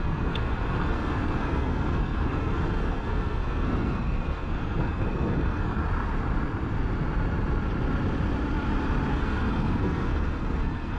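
Honda XRE300's single-cylinder engine running steadily while the motorcycle is ridden at road speed, under a heavy, even rush of wind and road noise, with one brief click about half a second in.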